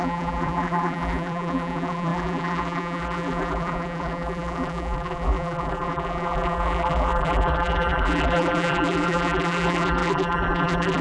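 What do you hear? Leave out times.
Vehicles passing.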